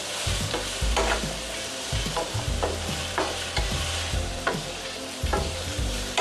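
Diced onion and bell peppers sautéing in hot oil in a skillet with a steady sizzle, while a wooden utensil stirs them, scraping and tapping against the pan every half second or so.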